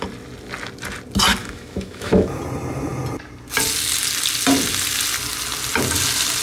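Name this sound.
frying pan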